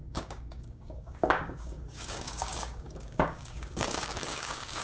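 Thin clear plastic wrap being peeled off a phone box and handled. It crackles a few times, then crinkles in louder stretches about two seconds in and again near the end.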